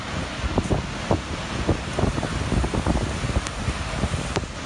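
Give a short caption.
Roar of Niagara Falls pouring over the brink, with heavy wind buffeting the microphone.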